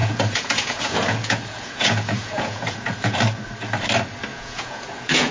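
Ratchet wrench clicking in short runs while loosening the long bolt that holds a top-loading washer's agitator, with a louder clatter near the end.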